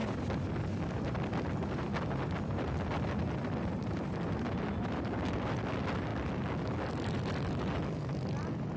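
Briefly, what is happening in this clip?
Heavy wind rush on the microphone over a running vehicle engine whose tone rises and falls as the speed changes.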